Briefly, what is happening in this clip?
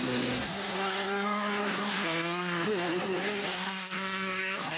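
Dirt bike engines revving hard and backing off in turn as the bikes race up and over the jump, their pitch rising and falling repeatedly over a steady lower engine drone.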